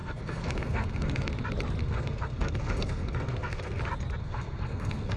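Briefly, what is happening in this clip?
Mountain bike rolling over a bumpy dirt trail: a steady low rumble on the camera microphone with a constant stream of clicks and rattles from tyres and bike. A dog running alongside is panting close by.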